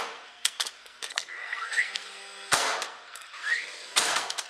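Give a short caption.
DeWalt cordless battery-powered framing nailer driving nails into 2x4 wood studs.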